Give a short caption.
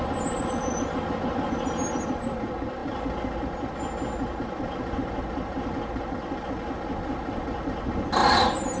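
1941 Industrial Brownhoist 250-ton railroad wrecking crane running steadily as it hoists a railcar truck off a trailer.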